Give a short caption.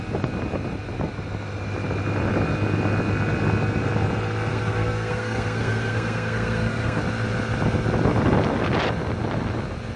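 Yamaha motorcycle engine pulling under acceleration.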